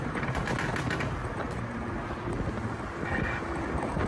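Abarth 124 Spider's 1.4-litre turbo four-cylinder through an open-valved Monza exhaust and 200-cell sports cat, tuned for pops and bangs, pulling away: a quick run of sharp exhaust pops and crackles about a second in, then the car's sound fading into a steady rush.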